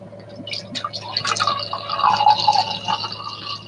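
Sparkling malt beverage poured from a bottle into a glass, starting with a few small clicks under a second in and running for about three seconds before stopping just before the end.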